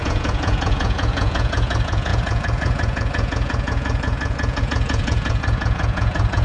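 Small SAME tractor's diesel engine running steadily, with an even, rapid thudding beat.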